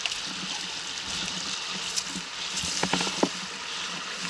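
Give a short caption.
Shallow river rushing over stones, a steady hiss of flowing water, with a few sharp snaps and rustles from someone pushing through brush on the bank.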